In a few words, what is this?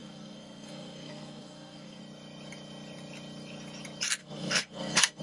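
air compressor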